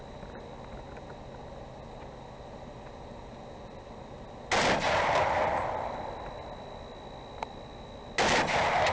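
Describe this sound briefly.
Four rifle shots fired at a hog through a thermal-scoped rifle.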